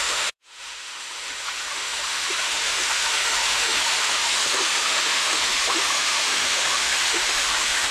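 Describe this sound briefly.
Water of an underground cave waterfall rushing and splashing as one steady noise.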